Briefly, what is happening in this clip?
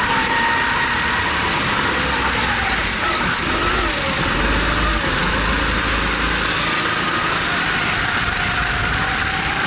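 Racing kart's single-cylinder Honda GX270 four-stroke engine under race load.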